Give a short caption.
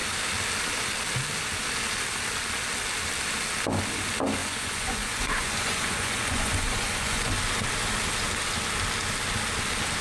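Tofu, carrots and onion sizzling steadily in a frying pan, with occasional short knocks and scrapes of the wooden spatula and spoon against the pan as the stir-fry is stirred.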